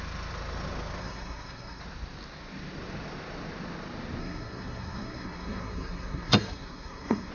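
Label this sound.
car liftgate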